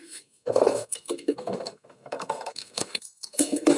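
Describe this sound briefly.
Unboxing handling sounds: packaging tearing and rustling, with clicks and knocks of a pink plastic toy locker's doors and parts being handled, in short bursts with pauses between.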